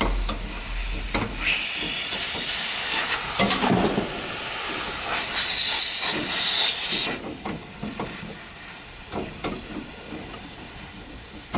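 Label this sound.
refrigerant leak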